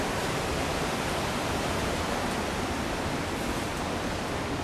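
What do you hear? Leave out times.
Steady roar of rushing water, heard from inside a rock tunnel.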